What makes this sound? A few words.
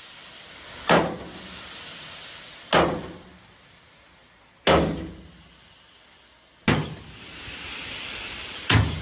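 metal impact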